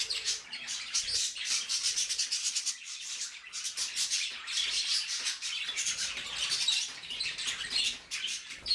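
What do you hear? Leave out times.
A flock of pet budgerigars, with cockatiels among them, calling without pause: dense, high chirping and warbling chatter, with occasional wing flutters.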